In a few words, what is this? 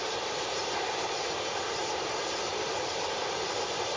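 steam train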